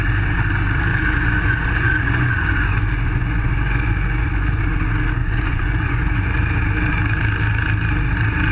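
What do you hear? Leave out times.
Baja SAE off-road buggy's single-cylinder Briggs & Stratton engine running steadily under throttle, heard close up from a camera mounted on the car.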